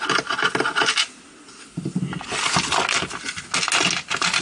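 Screwdriver backing screws out of a Ryobi inflator's plastic housing: irregular scratching and clicking of metal on plastic, with a short lull partway through. Near the end comes plastic clicking and scraping as the case is handled.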